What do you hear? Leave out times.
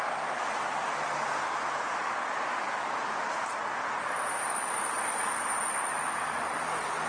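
Steady noise of heavy city street traffic, the tyres and engines of passing cars.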